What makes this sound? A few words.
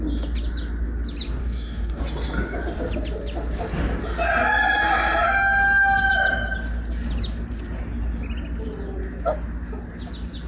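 fowl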